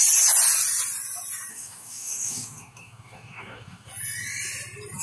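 Radio-control 1/5-scale motorcycle passing close with a high hissing whine, loudest at the start and fading away over about three seconds. The hiss comes back faintly as a bike comes round again near the end.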